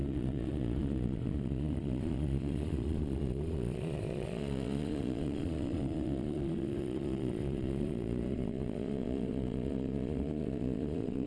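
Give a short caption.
Aprilia Tuono V4R's V4 engine heard onboard while riding, its note rising slowly, holding steady.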